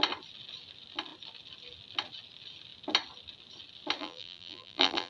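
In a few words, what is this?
frying shallots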